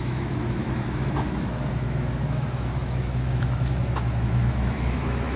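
Road vehicle engine running with a steady low hum that grows a little louder toward the middle, with a few faint clicks.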